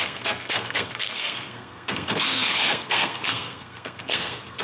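Cordless power tool spinning a socket in two short bursts, about two seconds in and again near the end, each whine rising then falling in pitch, as it lightly snugs down the differential's bearing cap bolts. Sharp clicks and clanks of metal tools come between the bursts.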